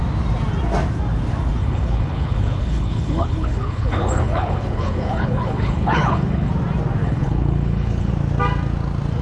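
Roadside street ambience: a steady rumble of passing traffic under people's voices talking nearby, with a short honk near the end.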